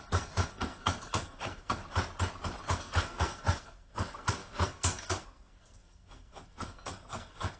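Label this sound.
chisel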